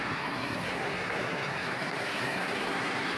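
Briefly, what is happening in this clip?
A fast, shallow river running over rocks: a steady rush of water.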